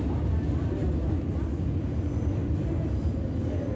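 New York City subway train running over elevated steel track, heard from inside a moving car: a steady, loud low rumble of wheels on rails and the train's running gear.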